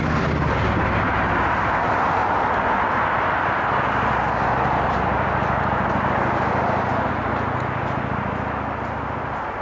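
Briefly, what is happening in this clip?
Road traffic passing close by on a bridge roadway: a steady hiss of tyres from cars.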